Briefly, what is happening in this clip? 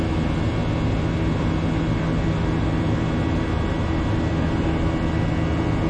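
Steady in-flight cabin noise of a Boeing 737-800 airliner: the constant drone of its CFM56-7B turbofan engines and airflow over the fuselage, with a low steady hum and faint fixed whining tones, unchanging throughout.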